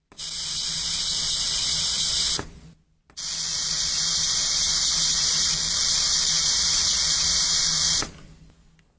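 High-voltage corona discharge hissing at the split-wire emitter of a homemade ion engine. It is driven by an arc lighter and a four-stage voltage multiplier at about 20 kilovolts. It is switched on twice, about two seconds and then about five seconds, with a short break between, and fades out near the end.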